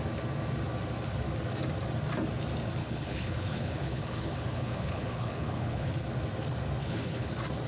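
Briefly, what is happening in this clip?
Egg sizzling steadily in an oiled rectangular tamagoyaki pan over a gas flame, with a steady low rushing noise underneath.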